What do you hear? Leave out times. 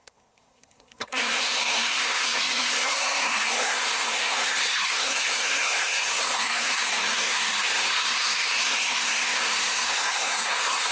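Handheld rotary tool with a sanding drum grinding the inside of a wooden gear ring. Its motor whine wavers up and down in pitch as the drum bears on the wood.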